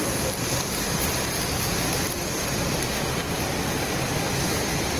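Pork barbecue skewers sizzling steadily on a charcoal grill, their sauce and marinade hissing on the hot grate and coals.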